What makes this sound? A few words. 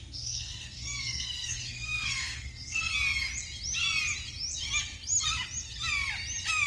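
bird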